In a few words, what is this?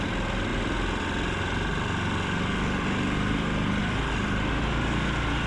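engine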